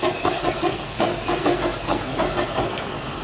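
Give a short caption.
Welshpool & Llanfair Railway's No. 8 Dougal, a small Barclay 0-4-0 tank engine, shunting carriages with a steady hiss of escaping steam. About six short spells of rapid exhaust beats break in as its driving wheels slip.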